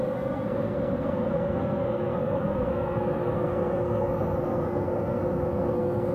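Machinery running steadily: a loud, even drone with a constant pitched hum that does not change.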